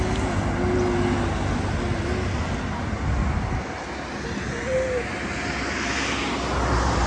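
Engine noise of a passing vehicle: a broad rushing sound that swells in the second half and cuts off abruptly at the end.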